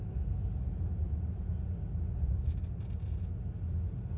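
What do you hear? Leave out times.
Steady low rumble of a bus driving at speed, engine and tyre noise heard from inside the cabin.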